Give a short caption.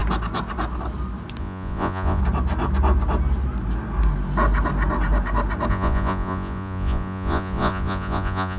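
A coin scratching the scratch-off coating from a paper scratch card.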